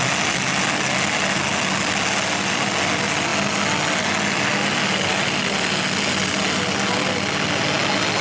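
Super-modified four-wheel-drive pulling truck's engine idling steadily at the line, with no revving.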